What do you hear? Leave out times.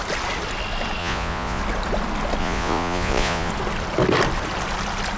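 River water moving and lapping around an inflatable raft.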